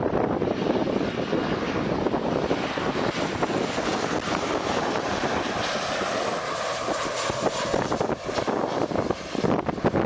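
Boeing 737-800 jet airliner's CFM56-7B turbofan engines running at approach power as it passes low on final approach, with a whine showing through about halfway. Wind buffets the microphone near the end.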